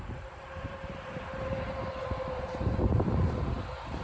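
A steady engine drone holding one even pitch, with a low rumble of wind on the microphone about three seconds in.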